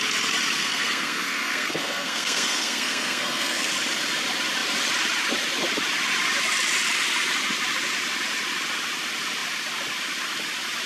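Steady hiss-like outdoor background noise that swells slightly about two and a half seconds in and again about six and a half seconds in, with a few faint ticks.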